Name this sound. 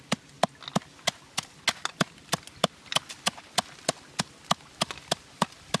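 mortar and pestle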